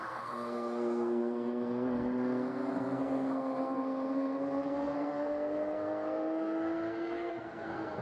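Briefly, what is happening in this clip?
Sports car engines under hard acceleration as cars drive past, in three edited passes.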